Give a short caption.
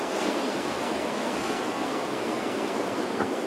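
Rough sea surf, waves rolling in and breaking around the pier pilings in a steady wash. Several louder surges rise out of it.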